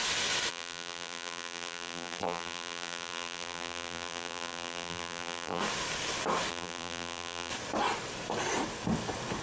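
Chopped onions frying in olive oil in a Dutch oven, a steady sizzle. Over it a chef's knife cutting garlic knocks on a wooden cutting board: a few single knocks, then several quicker ones near the end.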